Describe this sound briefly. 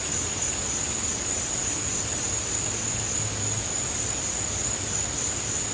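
Crickets trilling in a steady, high-pitched chorus, with a low hum underneath.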